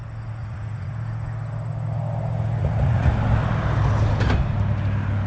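A road vehicle passing: a swelling rush of tyre and engine noise, loudest about three to four seconds in, then falling in pitch as it moves away.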